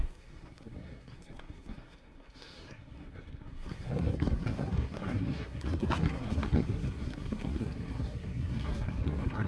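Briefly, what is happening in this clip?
Mountain bike running fast down a rough dirt trail: tyres rolling and the bike rattling over roots and stones, with wind buffeting the microphone.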